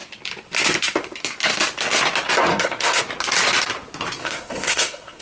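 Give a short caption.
Thin clear plastic protective film being peeled off an iMac screen and handled, crinkling and crackling in quick runs with a few short pauses.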